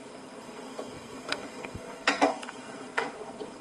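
A few small plastic clicks from the monitor's rear OSD joystick and buttons being pressed, the clearest a quick pair about two and a half seconds in.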